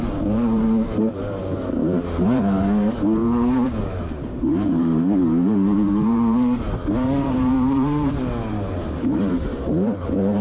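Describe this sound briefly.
Dirt bike engine revving hard and unevenly.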